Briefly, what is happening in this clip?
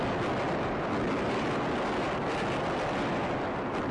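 Loud, steady rushing roar of jet aircraft overhead, unbroken, with no separate blasts standing out.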